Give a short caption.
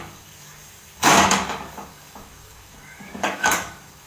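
A few sharp knocks and clatters of kitchen handling at the griddle.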